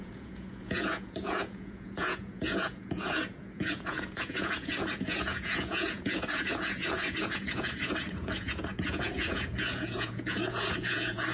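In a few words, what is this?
stirring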